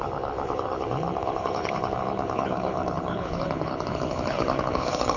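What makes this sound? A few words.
airplane engine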